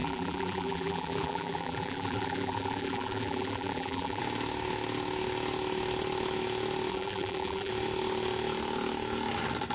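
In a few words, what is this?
impact wrench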